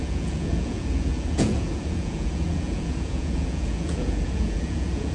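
Steady low rumble of an indoor shooting range's air handling, with one sharp crack about one and a half seconds in and a much fainter one about four seconds in.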